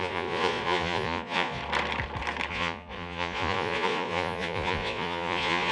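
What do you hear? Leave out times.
Fabric of a wing-foil wing, its leading edge and canopy, being gripped, pulled and shifted by hand: continuous loud rustling and crinkling with many small crackles.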